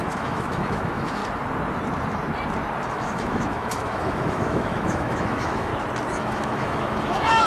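Ballpark ambience: a steady low rushing noise with indistinct spectator voices, and voices calling out loudly near the end.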